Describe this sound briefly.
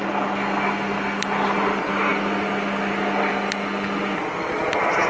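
Four-engine military jet flying over on approach, a steady jet rumble.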